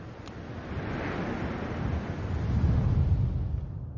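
A rushing, wind-like noise swells up over about three seconds, with a deep rumble near its peak, then fades.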